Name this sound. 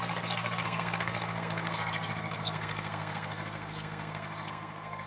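light aircraft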